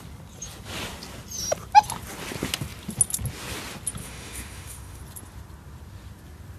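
Husky puppy giving one short, high whimper about one and a half seconds in, among soft rustling and a few light clicks.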